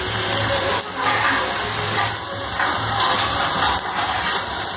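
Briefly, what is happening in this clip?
Dry fish, green chillies and ginger sizzling in a dry aluminium kadai with baking soda and no oil, with sharp crackles and pops.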